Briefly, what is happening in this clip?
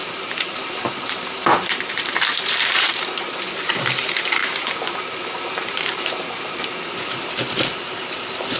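Plastic wrapper of a Samyang Hot Chicken Flavor ramen packet crinkling in a hand as it is handled and opened.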